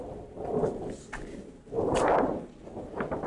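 A large mylar (polyester film) sheet flexing and swishing as it is carried and laid onto a mounting table, with a louder whooshing wobble about one and a half seconds in.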